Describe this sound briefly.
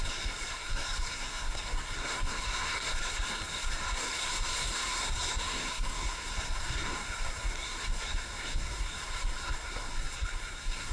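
Sea waves washing against the rocks.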